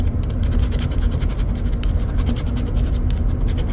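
A poker-chip-style scratcher scraping the coating off a scratch-off lottery ticket in rapid, even strokes.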